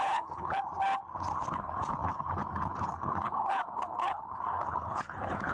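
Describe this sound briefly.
Mountain bike rolling fast over a wet, muddy dirt trail, heard from a camera mounted on the frame: a steady rolling noise from the tyres and bike.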